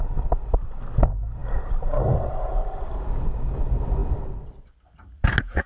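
Wind rumbling over the camera microphone, mixed with water splashing at the side of a boat as a fish is netted. Near the end the rumble stops suddenly, and a few sharp clicks and knocks follow.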